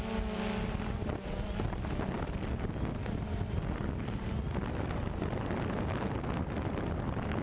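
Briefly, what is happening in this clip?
Multirotor drone's electric motors and propellers running, heard from a camera mounted on the drone, with wind rushing over the microphone.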